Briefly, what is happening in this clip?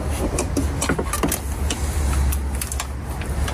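Irregular metallic clicks and clinks of a hand ratchet and socket working the intake manifold bolts in an engine bay, over a steady low rumble.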